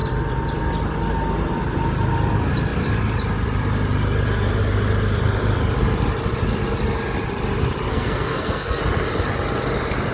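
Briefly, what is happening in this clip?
Engine of a Stryda 600S amphibious boat running steadily as the boat drives on its own wheels over land.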